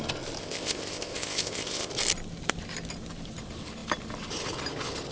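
Wood fire crackling and popping, with paper rustling and light clinks as a paper coffee filter is fitted into a wire pour-over dripper.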